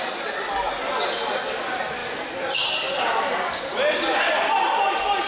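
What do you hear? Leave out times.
Gymnasium noise during a basketball game: many voices from players and spectators talking and calling out, with a basketball bouncing on the hardwood floor, all echoing in the hall.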